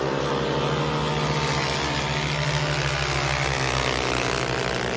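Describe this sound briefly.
Junior dragsters' single-cylinder engines running hard on drag-strip passes, their pitch climbing as they launch and accelerate.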